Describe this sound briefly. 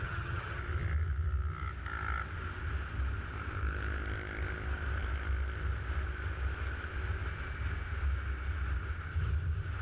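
Wind buffeting an action camera's microphone on a motorbike at road speed, over a steady engine drone.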